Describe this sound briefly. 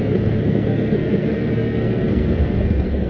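Snowmobile engine running under way, its pitch slowly rising and falling with the throttle.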